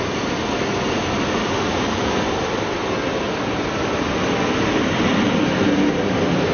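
Regio 2N double-deck electric multiple unit rolling past the platform at low speed: a steady rumble of wheels on rail and traction equipment, with light wheel clatter, swelling a little about four and a half seconds in.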